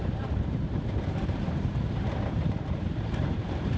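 Wind buffeting the microphone over the steady rumble of an open-sided safari vehicle driving along a dirt track.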